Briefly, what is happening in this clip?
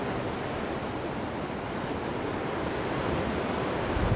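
Surf breaking and washing up a sandy beach, mixed with wind buffeting the camera's microphone: a steady rushing noise with gusty low rumbles.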